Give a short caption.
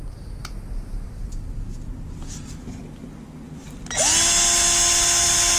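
Small cordless Ridgid drill spinning a thread-cleaning brush in the threaded bolt holes of an engine block, cleaning the threads.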